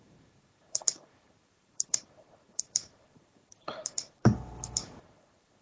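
Computer mouse clicking about once a second, each click a quick double tick of button press and release, as Greek letters are entered one by one via on-screen buttons. A brief, louder dull noise comes about four and a half seconds in.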